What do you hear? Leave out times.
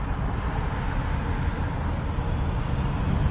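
Road traffic at a busy intersection: car engines running and passing close by.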